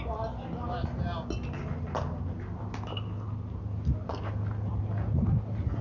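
A voice calling out right at the start, then faint distant voices with a few scattered sharp knocks over a steady low rumble.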